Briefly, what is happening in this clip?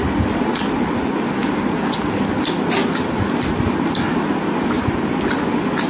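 A person eating rice with her hand: chewing and wet mouth sounds.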